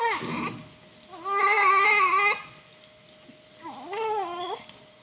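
Newborn baby crying in repeated wails: a short cry at the start, a longer one in the middle, another about four seconds in, and a new one starting near the end.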